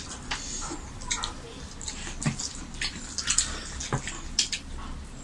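Wet eating sounds of rice and chicken curry eaten by hand: irregular smacks, squelches and clicks from mouths chewing and fingers kneading the rice on the plates.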